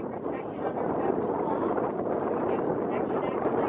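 Wind blowing over the microphone aboard an open tour boat, a steady rushing noise with the indistinct chatter of passengers under it.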